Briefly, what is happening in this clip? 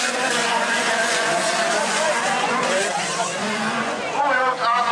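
Several autocross race cars' engines revving hard on a dirt track, overlapping, their pitch rising and falling as they accelerate and lift off through the corners.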